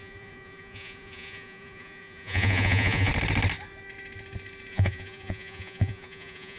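Airsoft electric gun firing one rapid full-auto burst lasting a bit over a second, about two and a half seconds in, followed by a few single sharp cracks near the end.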